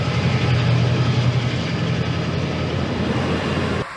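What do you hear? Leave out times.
Intermodal container freight train passing at speed close by: a steady low locomotive drone over the rumble of wheels and wagons.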